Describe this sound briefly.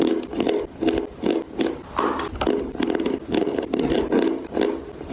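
Close-miked crunching and chewing of chalk lumps in the mouth: dense crackling and sharp cracks as the chalk is bitten and ground between the teeth.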